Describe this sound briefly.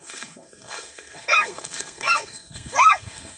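An animal calling over and over.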